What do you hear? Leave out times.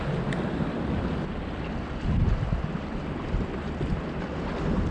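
Small waves washing and splashing against the rocks of a jetty.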